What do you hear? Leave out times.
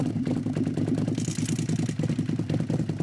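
Motorcycle engine idling steadily through an aftermarket slip-on silencer with a carbon-fibre end cap, heard right at the exhaust outlet. A few brief, higher rattles come through now and then.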